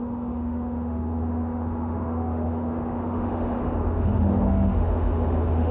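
Steady low background rumble with a constant hum, growing a little louder about halfway through. A sharp snip of pruning shears cutting back a bush branch comes right at the start.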